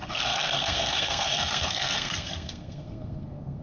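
Ice cubes rattling in a plastic cup of iced latte, a dense crackly clatter that lasts about two seconds and then dies away.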